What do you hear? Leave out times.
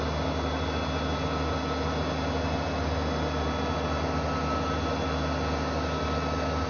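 ShopSabre PRO408 CNC router homing itself: its axis drives move the gantry along the table with a thin, steady whine over a constant low hum.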